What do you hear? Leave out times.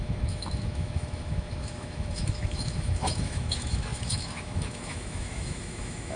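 Dogs running across a grass lawn after a thrown ball: a few light clicks and taps scattered over a steady low rumble.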